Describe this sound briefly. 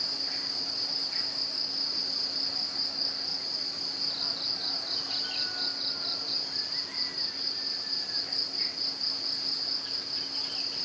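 Insects trilling in a steady, high, finely pulsing chorus, with short bird calls scattered through it.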